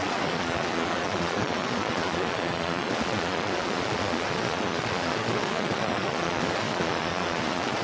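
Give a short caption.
Steady rushing water, an even unbroken roar without pauses or distinct splashes.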